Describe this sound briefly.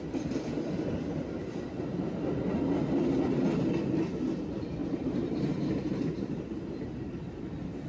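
Metra commuter train arriving: bilevel gallery cars roll past and slow, wheels clacking over the rail joints.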